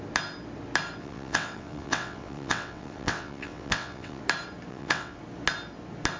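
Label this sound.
anvil hammering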